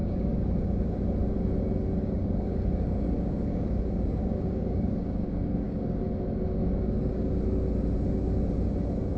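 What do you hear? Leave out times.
LiAZ-5292.65 city bus running along the road, heard from inside the passenger cabin: a steady drone of engine and tyre noise.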